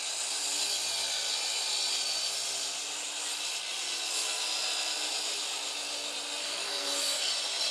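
Miter saw running at full speed while its blade makes an angled cut through a wooden ceiling beam. Its motor whines down with a falling pitch at the very end.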